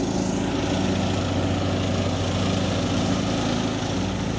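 Lawn mower engine running steadily while cutting grass.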